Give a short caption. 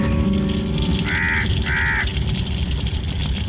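Crow cawing.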